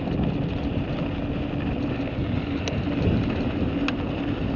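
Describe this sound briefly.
Mojo mountain bike rolling fast down a loose, dry dirt trail: steady rumble of tyres on gravel mixed with wind on the microphone, broken by a few sharp knocks and rattles as the bike hits bumps.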